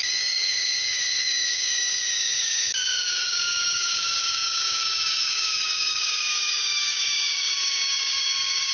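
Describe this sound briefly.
Double Horse 9088 coaxial RC Apache helicopter's motors and rotors running with a loud, high-pitched whine like spinning turbines.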